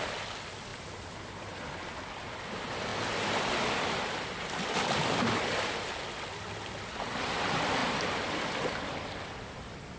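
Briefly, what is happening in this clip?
Sea waves breaking and washing up a beach.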